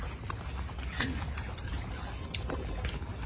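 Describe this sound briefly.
Golden snub-nosed monkeys chewing and handling raw vegetables such as celery and apple: scattered crisp crunches and clicks, over a steady low rumble.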